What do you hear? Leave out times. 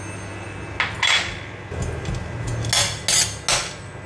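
A metal utensil clinking and scraping against a stainless steel wok while stirring dried shrimp in a little oil.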